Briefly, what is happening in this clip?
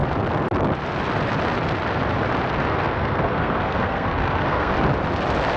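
Airflow buffeting a glider-mounted camera's microphone during hang glider flight, a steady loud rush.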